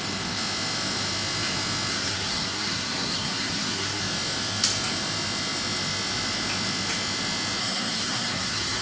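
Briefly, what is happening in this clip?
Steady electrical buzz and hum.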